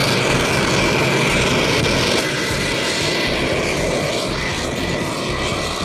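A race vehicle's engine at full throttle, launching from a standing start on ice. It cuts in suddenly, stays loudest for about three seconds, then fades as the vehicle speeds away down the strip.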